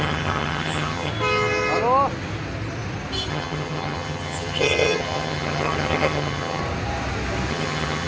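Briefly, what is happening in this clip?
Slow, dense road traffic with car horns honking again and again in short blasts.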